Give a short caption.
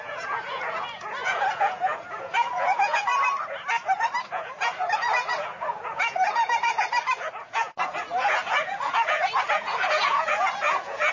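A pack of hunting dogs yelping and baying excitedly, many high-pitched calls overlapping without a break.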